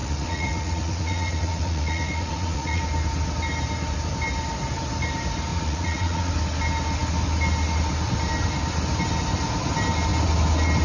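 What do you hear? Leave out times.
Grade-crossing signal bell ringing in a steady repeating strike as a diesel passenger train approaches slowly.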